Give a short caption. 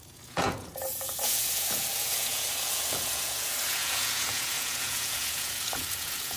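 Cabbage, carrot and egg mixture frying in butter in a nonstick pan.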